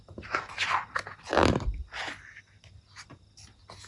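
Pages of a large paperback picture book being turned and pressed flat by hand: irregular paper rustling and crackling, loudest about one and a half seconds in with a soft thump as the page lands, then a few quieter rustles.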